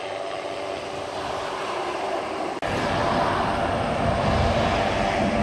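Steady engine and vehicle noise. It cuts off abruptly about two and a half seconds in and comes back louder and deeper.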